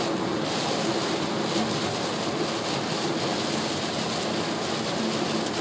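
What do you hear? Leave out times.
Steady rush of road and rain noise inside a Honda car's cabin while driving in rain, with a low engine hum and the windshield wipers sweeping across the glass now and then.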